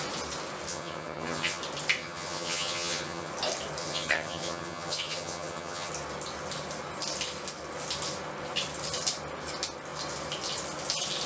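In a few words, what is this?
running water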